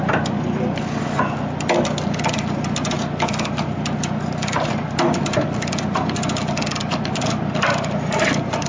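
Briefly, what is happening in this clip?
Lever chain hoist being ratcheted under load, with irregular clicking and clinking of its pawl and load chain as it pulls the heavy steel dump and sideboard of a scraper pan into place. A steady low engine hum runs underneath.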